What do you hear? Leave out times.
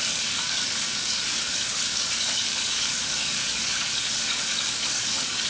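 Battered chicken wings frying in a deep fryer: a steady hiss of hot oil sizzling.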